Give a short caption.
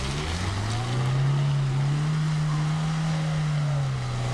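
Lada 4x4 Urban's 1.7-litre four-cylinder engine revving hard under load as it climbs a muddy slope with wheels spinning, its centre differential unlocked and tyres at a high 2.2 bar. The engine note rises and falls with the throttle.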